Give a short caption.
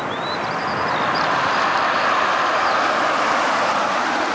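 Outdoor ambience picked up by a camcorder's built-in microphone.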